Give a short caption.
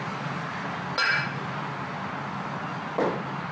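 Steel 18 kg kettlebell in a long cycle (clean and jerk) set: sharp metallic clinks that ring briefly, two per rep, with duller knocks between them.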